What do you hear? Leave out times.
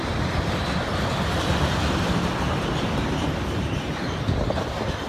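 CSX mixed freight train's cars rolling past: a steady rumble with the clickety-clack of steel wheels over the rail joints.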